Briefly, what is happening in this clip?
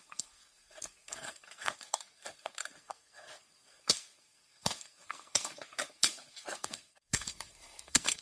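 Hand tools striking bamboo.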